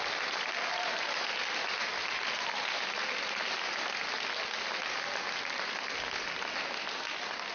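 Audience applauding, the dense clapping slowly thinning out and getting quieter.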